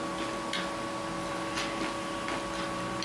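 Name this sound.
clock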